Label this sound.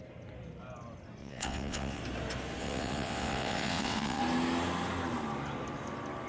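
car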